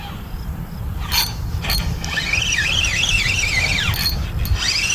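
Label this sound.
bird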